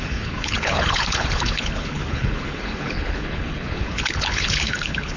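Small splashes and trickles of sea water as a skinned fish is rinsed by hand in the shallows, in short bursts about half a second in and again around three and a half seconds in, over a low steady rumble.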